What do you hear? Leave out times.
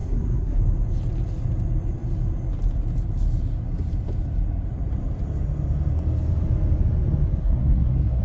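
Car driving, with a steady low road and engine rumble heard from inside the cabin.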